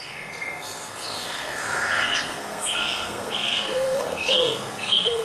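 Birds calling: many short chirps and whistles throughout, joined about halfway through by a string of lower, repeated cooing notes.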